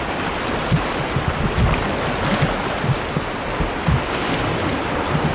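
Turbulent river current churning and swirling around an oar raft, a steady rushing wash of water with scattered low thumps.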